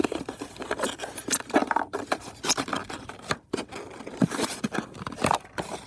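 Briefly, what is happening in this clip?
A coin scraping, tapping and clicking against plastic and foam packaging in a steady run of small irregular scratches, as it is used to work a diecast car free.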